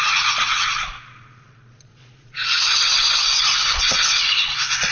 Siseo Hiss
Intended snake his alien like